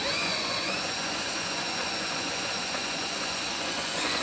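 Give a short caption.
Monster Mill MM3 three-roller grain mill running under power and crushing malted barley.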